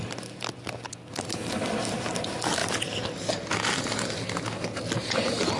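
Paper burger wrapper and paper bag crinkling and rustling in irregular crackles as a Whopper is unwrapped and handled.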